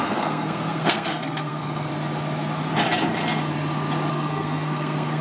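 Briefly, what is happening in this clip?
Hitachi ZX330LC hydraulic excavator's diesel engine running steadily as the machine digs and swings, with a high whine that dips in pitch several times and a few knocks from the working gear.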